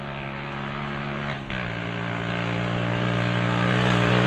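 Honda CG125's single-cylinder four-stroke engine approaching under acceleration, growing steadily louder, with a brief dip and a drop in pitch about one and a half seconds in as it shifts up a gear.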